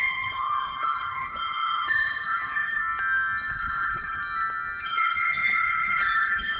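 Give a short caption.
Handbell duet: brass handbells rung two to a hand, their struck notes sounding several at once and ringing on, overlapping from one strike to the next.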